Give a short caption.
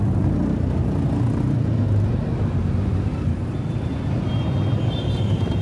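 A stream of motorcycles, scooters and cars passing one after another at low speed, engines running and revving up and down as each goes by.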